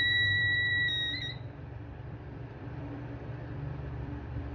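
Voltage detector's buzzer sounding a steady high-pitched beep while its tip is held at a live 220 V outlet, signalling that voltage is present. The tone wavers and cuts off about one and a half seconds in as the detector is pulled away, then starts again right at the end.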